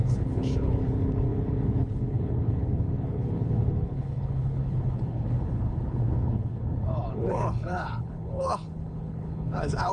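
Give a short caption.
Car engine running steadily at cruising speed with tyre and road noise, heard from inside the cabin, the engine note shifting a few times.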